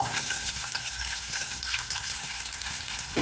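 Whole garlic cloves sizzling and crackling in hot oil with fenugreek seeds in a nonstick frying pan, with a louder knock near the end.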